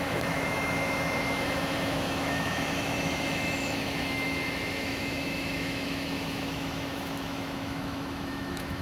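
Steady drone of running heavy machinery with a constant hum and no distinct events.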